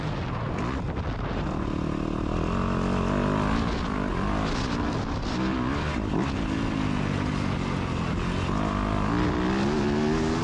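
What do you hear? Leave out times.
Dirt bike engine under load, its pitch rising and falling again and again as the throttle is worked and gears change, over a steady rushing noise.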